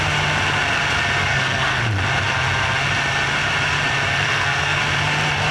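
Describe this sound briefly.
Micro sprint car's engine running hard at racing speed on a dirt oval, heard up close from the cockpit.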